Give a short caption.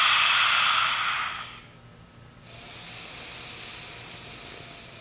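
Lion's breath (simhasana pranayama).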